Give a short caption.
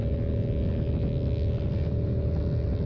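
KTM 1290 Super Duke's V-twin engine running steadily at a highway cruise of about 130 km/h, heard on board with wind rushing past.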